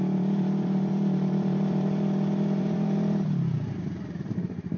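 1979 Suzuki GS425L's air-cooled parallel-twin engine held at a steady high rev of about 5,000 rpm, then dropping back to idle about three and a half seconds in. The revs load the stator for an AC output test across its white-green and white-blue phases, which reads just over 65 volts: the stator checks out.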